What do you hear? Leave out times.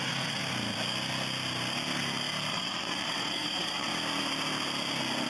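Polaris ATV engine labouring up a steep rocky climb.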